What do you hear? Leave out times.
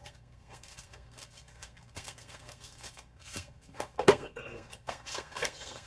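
A cardboard Topps Finest baseball card box being opened by hand, its flap folded back and the wrapped packs pulled out and set down on a table: scattered, irregular taps, clicks and rustles.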